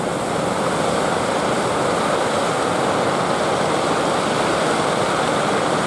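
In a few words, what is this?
boat engine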